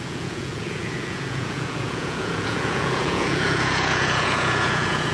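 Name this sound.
vehicle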